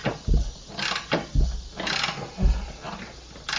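Ratchet wrench clicking in short bursts, about one a second, as it turns the centre screw of a three-jaw gear puller on a mower-deck spindle pulley, with dull knocks in between. The puller is bending the pulley's lip rather than drawing it off the spindle.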